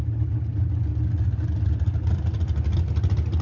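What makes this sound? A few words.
car engine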